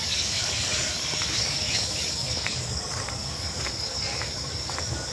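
Steady chorus of insects in woodland, a continuous high-pitched drone, over a low steady rumble.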